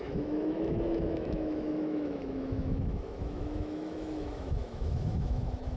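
Spinning reel being cranked to reel in line, its gears giving a steady hum that wavers slightly in pitch and breaks off briefly near the end, over wind rumbling on the microphone.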